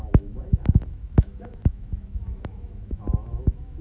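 Irregular sharp clicks and knocks, a dozen or so at uneven spacing, as on handling noise picked up by a clip-on microphone, mixed with a few brief low voice sounds.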